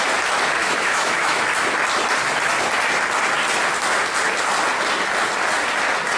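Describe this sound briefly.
Audience applauding.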